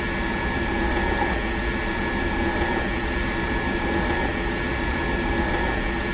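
Electric water pump motor running steadily, a constant whine over a low hum and hiss, just after spinning up to speed.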